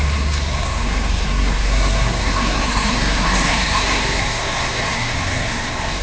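An engine running steadily with a low rumble, with a hissing noise that swells about three and a half seconds in.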